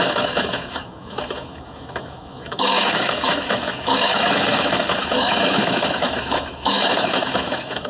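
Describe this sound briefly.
Sewing machine stitching in three runs with short stops between, hemming the single-folded edges of a fabric strip for a zip.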